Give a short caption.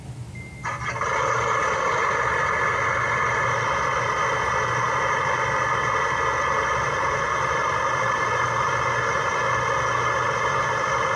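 Sound module in a ScaleTrains HO-scale CIMC 53-foot refrigerated container playing the recorded sound of a reefer refrigeration unit running, through the model's small speaker.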